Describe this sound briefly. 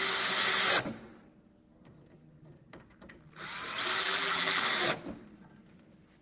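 Power drill driving screws into the bottoms of cedar chair back slats.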